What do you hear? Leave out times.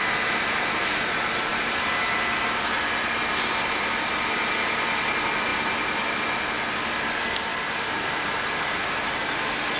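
Steady drone of industrial machinery on an LPG cylinder welding line: an even noise with several constant high-pitched hums and no change in level.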